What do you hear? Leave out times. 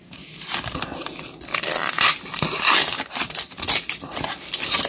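Foil Pokémon booster pack wrapper being torn open and crinkled by hand.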